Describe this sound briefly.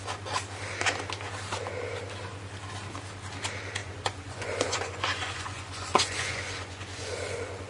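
Paper pages of a handmade notebook being turned and handled, with light rustles and many small, sharp clicks.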